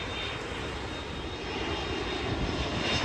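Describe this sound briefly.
Twin-engine jet airliner on final approach with its landing gear down, its engines growing steadily louder as it comes low overhead.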